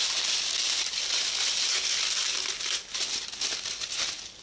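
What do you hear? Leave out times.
Tissue paper rustling and crinkling unevenly as hands rummage through it and lift it inside a cardboard box.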